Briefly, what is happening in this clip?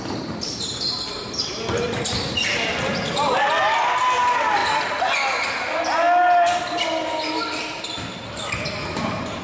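Basketball game echoing in a gymnasium: a ball bouncing on the hardwood court, short high squeaks, and voices of players and spectators calling out.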